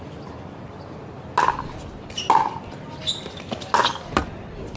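Pickleball rally: four sharp pops of paddles striking the ball and the ball bouncing on the hard court, within about three seconds, starting about one and a half seconds in.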